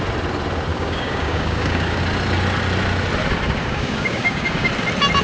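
Engines of a side-by-side utility vehicle and a GMC pickup truck running at low speed as they pass, a steady low rumble. Near the end a short run of repeated high-pitched tones sounds.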